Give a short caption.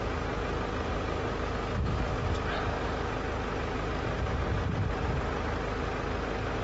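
Steady low hum like an idling engine, with a few short soft thumps.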